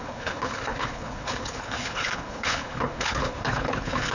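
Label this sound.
aluminium foil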